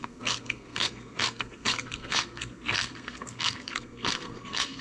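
A person chewing a mouthful of raw tomatillo salsa with crisp crunches, about two a second.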